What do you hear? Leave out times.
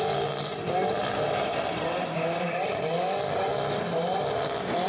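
A Chevrolet Chevette drift car's engine revving hard and bouncing up and down in pitch while its rear tyres squeal and skid through donuts.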